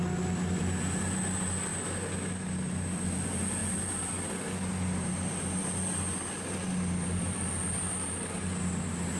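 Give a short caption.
East Midlands Trains Class 222 Meridian diesel multiple unit running past along the platform.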